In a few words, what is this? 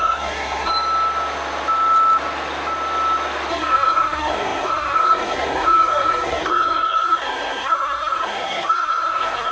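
back-up alarm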